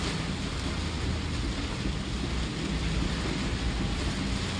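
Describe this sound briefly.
Heavy rain on a moving vehicle, heard from inside it: a steady rush of rain and wet-road noise over a low, constant engine rumble.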